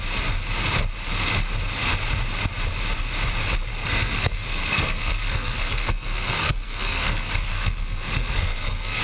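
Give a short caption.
Offshore performance powerboat running at speed: loud, steady engine noise mixed with rushing wind over the deck-mounted camera.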